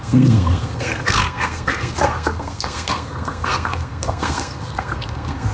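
Border collie giving a short low grumble that falls in pitch, then a run of wet mouth clicks and licking sounds as he mouths and picks at a piece of raw meat on a tile floor.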